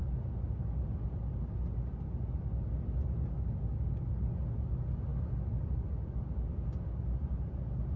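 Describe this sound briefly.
Tractor-unit truck cruising at highway speed, heard from inside the cab: a steady low engine and road rumble.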